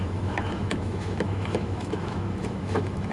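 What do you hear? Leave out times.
Irregular light clicks and taps of hard plastic, about a dozen, as a Toyota RAV4's plastic door trim panel is handled and its clips and fittings knock, over a low steady hum.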